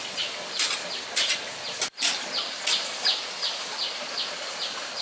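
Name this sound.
hoe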